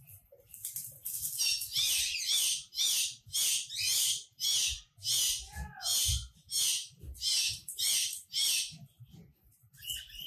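Cockatiels giving a long run of harsh, rasping calls, about two to three a second, from about one and a half seconds in until about eight and a half seconds in, then a few softer calls near the end.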